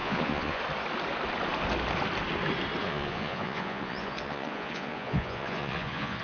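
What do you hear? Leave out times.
Steady rush of water from falls on the creek ahead, heard from a canoe.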